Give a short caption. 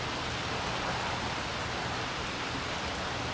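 Steady rain falling on a swimming pool's water and its concrete deck.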